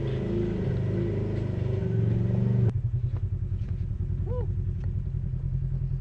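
Polaris RZR side-by-side engine working over a rock climb, its revs rising and falling. About two and a half seconds in it cuts suddenly to another RZR's engine idling with a steady, even low throb.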